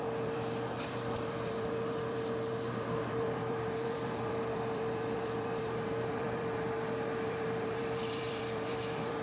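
Shop vacuum running steadily with a constant whine, its hose nozzle sucking up the dirt being dry-brushed off an engine with a toothbrush.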